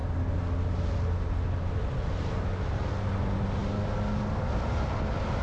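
A boat's engine running steadily under way, a constant low hum, with wind buffeting the microphone and water rushing past the hull.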